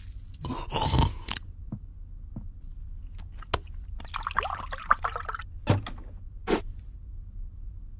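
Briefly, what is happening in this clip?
Kitchen sounds over a low steady hum: a brief high sizzle from an egg frying in a pan, a few sharp clicks and knocks.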